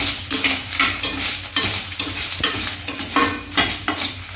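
A steel spatula stirring and scraping grated coconut, dried red chillies, curry leaves and whole spices around a stainless steel pan as they roast in a little oil, with a frying sizzle underneath. The scraping strokes come irregularly, a few a second.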